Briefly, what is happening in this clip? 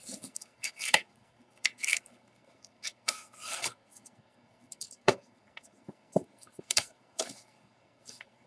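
Irregular handling noises: short clicks, knocks and brief rustles of a plastic bag and a cardboard box being moved about.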